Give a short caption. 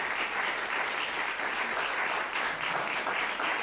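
Audience applauding: many hands clapping together in a steady, unbroken stream.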